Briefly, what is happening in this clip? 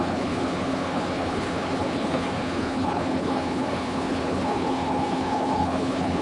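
Nordhavn 40 motorboat's diesel engine running steadily under way, a steady low hum.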